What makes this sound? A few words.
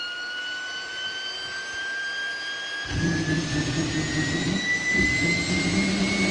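jet turbine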